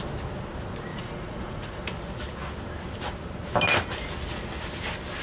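Hard tools and parts being handled on a workbench during brace gluing: light scattered clicks, and one sharp clack with a brief ring about three and a half seconds in.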